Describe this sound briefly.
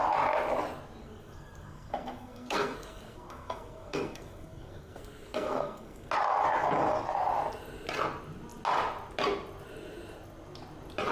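A spatula scraping and stirring in a metal kadhai, working ground chana dal paste into milk and cream.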